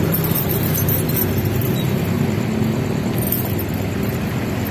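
Road traffic crossing the railway: a diesel dump truck's engine running with a low, steady hum, with cars and motorcycles passing.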